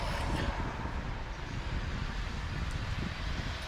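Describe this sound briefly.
Steady background noise, a low rumble with a hiss above it, running evenly throughout.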